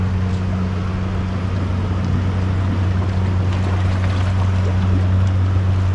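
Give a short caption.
Boat engine running with a steady low drone that holds one pitch throughout, over a wash of wind and surf.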